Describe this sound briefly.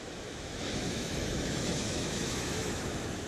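Ocean surf breaking on a rocky shore.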